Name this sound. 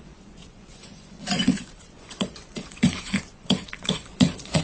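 hand mixer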